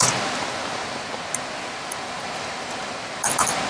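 Computer keyboard keystrokes: a few clicks at the start, a pause, then a quick run of keystrokes near the end.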